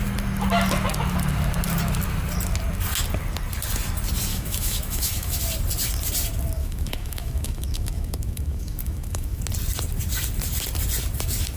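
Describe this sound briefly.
Chickens clucking in the background, with many short sharp clicks and crackles from close-up scraping and a wood fire.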